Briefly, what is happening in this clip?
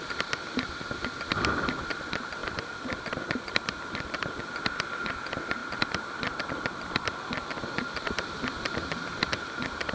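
Walking along a paved path with a camera carried on the body: a stream of light, irregular clicks and ticks from steps and the camera jostling, over a steady faint high whine and light hiss.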